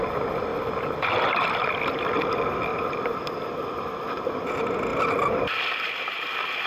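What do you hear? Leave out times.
Water rushing past a NautBoard and its rider's camera as the board is towed through the water, over a steady hum of several tones.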